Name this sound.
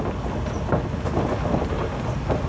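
handling noise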